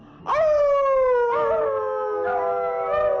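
A small dog howling together with a person, starting about half a second in: a long howl that slowly falls in pitch and lasts over three seconds, with a second voice joining about a second later.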